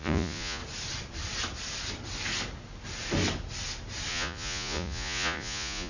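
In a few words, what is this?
paintbrush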